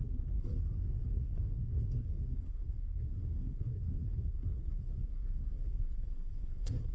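Steady low rumble of engine and road noise inside a moving car's cabin, with one sharp click near the end.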